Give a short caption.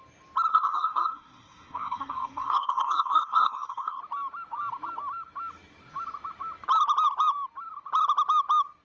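Zebra dove (perkutut) cooing: a dozen or so loud phrases, each a fast run of short bubbling notes.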